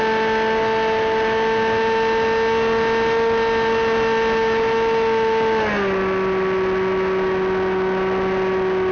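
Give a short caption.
A radio-controlled model airplane's motor and propeller, heard close up from a camera on board the flying plane.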